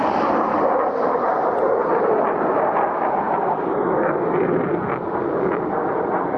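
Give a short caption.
Jet engines of Blue Angels F/A-18 Super Hornets flying overhead in formation.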